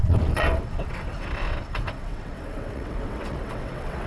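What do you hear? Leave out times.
Hydraulic suspension of a 1963 Chevrolet Impala lowrider letting the car down, its body creaking as it settles.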